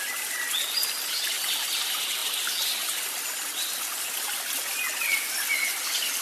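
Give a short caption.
Steady trickling stream with short bird chirps.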